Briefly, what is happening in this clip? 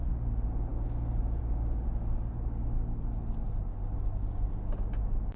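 Ford Bronco's 2.7-litre EcoBoost twin-turbo V6 heard from inside the cabin while driving.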